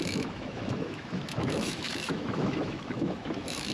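Fishing reel's drag buzzing in two short runs, one ending about half a second in and one starting near the end, as a hooked fish pulls line off, over wind buffeting the microphone.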